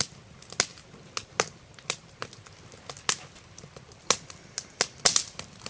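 Wood fire crackling in a woodstove: irregular sharp pops and snaps, about one or two a second, some louder than others.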